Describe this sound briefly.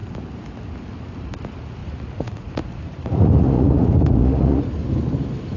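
Thunder over a steady hiss of rain.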